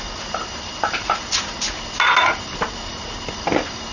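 Metal cookware clinking and knocking in a few separate strikes. The loudest cluster comes a little past two seconds in, with a single knock near the end.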